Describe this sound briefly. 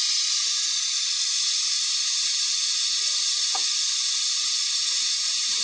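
Compressed air hissing steadily from an air hose at a trailer tire whose bead is not yet seated.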